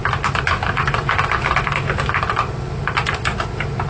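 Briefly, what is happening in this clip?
Continuous fast typing on a Keychron K8 tenkeyless mechanical keyboard: a dense run of key clicks, broken by a few short pauses.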